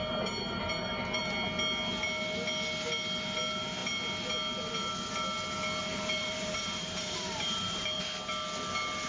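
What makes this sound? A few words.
steam whistle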